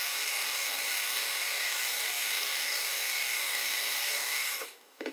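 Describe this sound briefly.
Singer 401 sewing machine running under its electric motor.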